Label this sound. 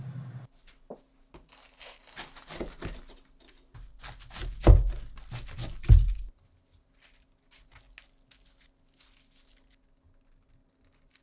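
packaging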